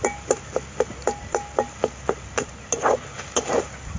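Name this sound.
spatula in wok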